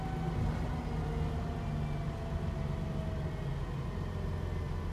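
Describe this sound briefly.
Onboard sound of a Dennis Trident 2 double-decker bus: the diesel engine and driveline running with a steady low rumble.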